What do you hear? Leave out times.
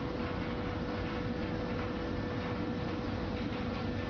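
Dates washing and air-drying machine running: steady noise of its axial drying fan blowing over the mesh conveyor, with a steady mid-pitched hum.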